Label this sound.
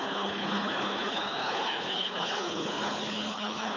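tractor engine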